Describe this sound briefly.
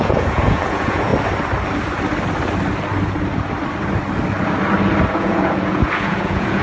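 Sikorsky S-58ET turbine helicopter running steadily overhead, its rotor and engines holding a low, even drone while it carries an air conditioning unit on a sling line.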